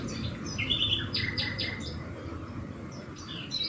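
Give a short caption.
Several small birds chirping and trilling in quick, overlapping bursts, faint, over a low steady outdoor background hum.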